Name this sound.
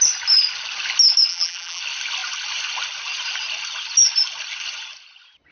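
water, bird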